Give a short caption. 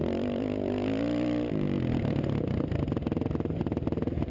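Dirt bike engine heard close-up from the moving bike, revving up and dropping back over and over as the rider works the throttle and gears, with a couple of brief easings-off.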